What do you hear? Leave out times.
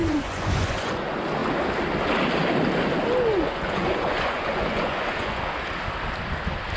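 River water rushing around a kayak running into a class 2 rapid, with wind buffeting the microphone.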